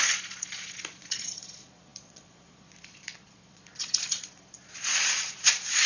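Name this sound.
plastic bag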